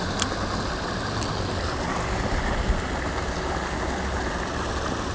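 Creek water rushing and splashing over a concrete low-water crossing, a steady even rush.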